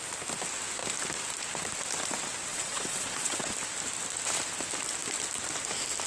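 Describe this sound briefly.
Steady rain hissing, with individual drops tapping close by at irregular moments.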